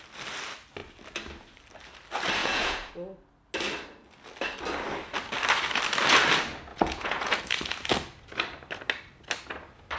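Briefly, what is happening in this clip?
Plastic packaging rustling and crinkling while white metal wire-mesh organizer parts are unwrapped, with a string of separate knocks and clatters as the metal pieces are handled and set down on a wooden table.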